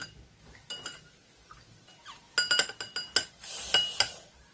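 Metal spoon clinking against a small glass bowl while stirring soy sauce, vinegar and sugar to dissolve the sugar. There are a few single clinks, then a quick run of clinks about two and a half seconds in, and a couple more near the end.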